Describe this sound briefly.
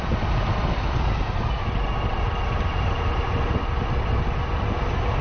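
Ural sidecar motorcycle's air-cooled flat-twin engine running while under way, under a heavy low rumble of wind and road noise.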